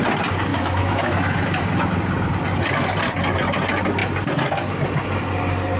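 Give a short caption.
JCB 3DX backhoe loader's diesel engine running steadily under load as the backhoe bucket digs around and grips a tree stump, with scraping and knocking of the bucket in soil and stones.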